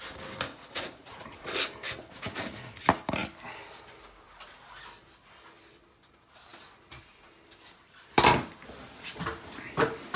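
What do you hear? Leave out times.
Boiler flue pipe being pulled out through its wall sleeve: irregular scraping and knocking.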